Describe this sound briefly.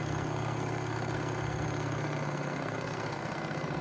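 Front-loading washing machine on a 1200 spin cycle: the drum spinning at high speed with a steady motor whine and hum.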